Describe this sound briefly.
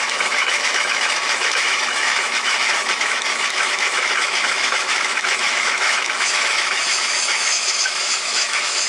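Metal lathe running with its chuck spinning, the tool turning a cast brass piston blank.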